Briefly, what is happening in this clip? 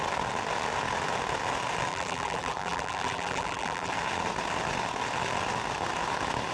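A long string of firecrackers going off in a dense, continuous crackle.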